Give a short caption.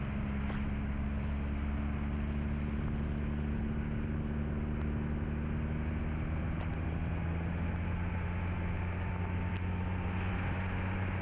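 1964 MG Midget's four-cylinder engine running steadily while driving, with road and wind noise.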